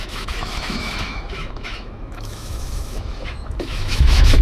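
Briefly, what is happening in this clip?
Wet-and-dry sandpaper (280 grit) on a hand sanding block rubbing down a fibreglass gelcoat filler repair.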